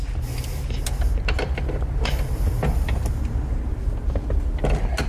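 Seat-belt anchor bolt being forced loose with a Torx 50 bit on a breaker bar: irregular creaks and sharp clicks as the thread-locked bolt skips and jerks instead of turning smoothly.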